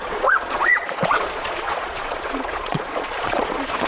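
Water splashing and sloshing in a shallow stream as a person wades and pokes a long stick through it, over the steady run of the current. In the first second, four short calls from an unseen animal, each rising and falling in pitch, are the loudest sounds.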